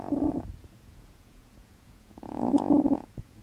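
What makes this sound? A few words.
cat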